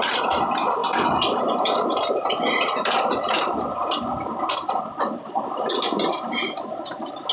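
Heavy rain pelting an RV, heard from inside, a dense steady patter with scattered sharp ticks of harder hits on the roof and window.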